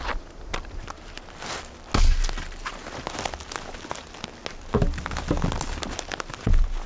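Hatchet chopping a birch pole on a stump: one sharp chop about two seconds in. It is followed by a scatter of lighter snaps and knocks from footsteps through dry twigs and the pole being handled.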